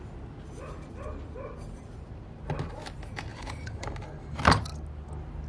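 Iron axe head clicking and knocking against a plastic tub as it is lowered into a bath of liquid, with one sharp knock about four and a half seconds in as it is set down. Earlier come three short, high whining squeaks.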